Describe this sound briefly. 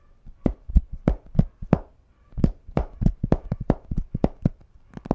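Fingers tapping on a hard white object held close to a microphone.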